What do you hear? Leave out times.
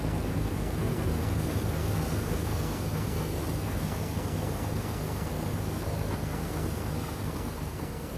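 Old Allis-Chalmers combine harvester running steadily while harvesting: the engine's low hum under a dense rushing noise from the working machine.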